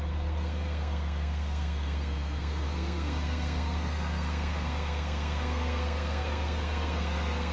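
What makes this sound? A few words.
engine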